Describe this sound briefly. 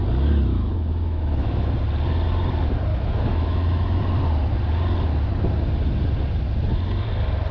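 Motorcycle engine, the small single-cylinder of a Honda Hornet 2.0, running steadily at low speed while riding a rough gravel track, with wind on the helmet microphone.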